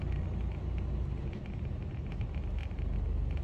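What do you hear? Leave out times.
Inside the cab of a Mercedes Actros lorry on the move: a steady low rumble of the diesel engine and tyres on wet road.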